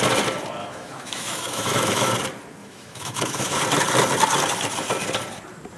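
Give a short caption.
Bench-mounted coconut scraper grating the white kernel out of a half coconut shell: a rapid rasping in bouts, broken by three short pauses.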